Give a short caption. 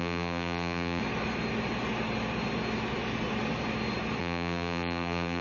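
Steady machinery drone from the cargo-unloading equipment, with a constant low hum and a faint high whine.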